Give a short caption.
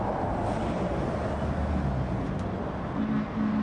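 Heavy trucks driving past with their diesel engines running, and multi-tone truck air horns sounding several times.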